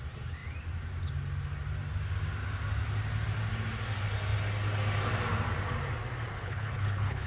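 A vehicle passing by, its rushing noise swelling to a peak about five and a half seconds in and then fading, over a steady low hum.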